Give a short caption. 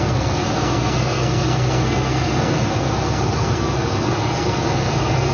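Hitachi hydraulic excavator's diesel engine running steadily as its boom and arm move.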